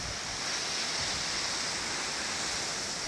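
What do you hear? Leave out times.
Rough surf breaking on the shore, a steady wash of noise, with gusts of wind buffeting the microphone.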